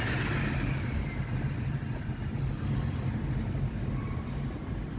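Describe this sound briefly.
Road and engine noise heard from inside a moving car.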